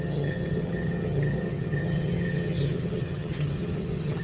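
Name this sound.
insect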